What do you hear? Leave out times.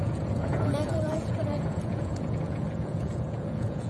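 Steady low rumble of engine and road noise inside a moving car's cabin, with voices heard at times over it.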